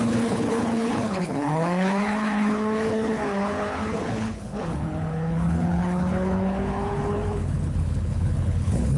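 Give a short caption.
Classic Ford Escort engines running and revving as the cars pull out onto the road.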